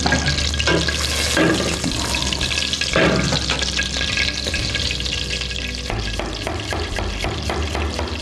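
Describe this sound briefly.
Knife dicing onion on a plastic cutting board: a steady run of fast, even taps.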